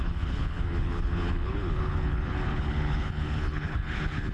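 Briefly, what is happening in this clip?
Onboard sound of a Bajaj Pulsar 200's stock single-cylinder four-stroke engine with an aftermarket exhaust, run hard at racing revs, its pitch rising and falling as the rider works through the gears and corners, over a steady rush of wind noise.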